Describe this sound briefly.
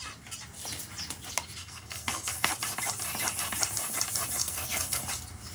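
A long thin rolling pin (oklava) rolling out yufka dough on a wooden board: a continual run of light, quick clicks and rubbing strokes.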